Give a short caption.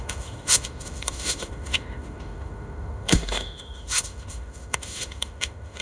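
Nerf Nite Finder spring-plunger blaster firing Whistler darts.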